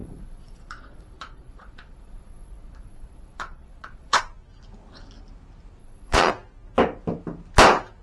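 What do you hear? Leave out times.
A！CTION C96 Red9 cap-firing model gun going off in several sharp, irregularly spaced cracks, with quieter metal clicks and clacks of the bolt and hammer between shots as the gun is worked by hand. The bolt is catching and has to be helped along, which the shooter puts down to progressing wear on the bolt.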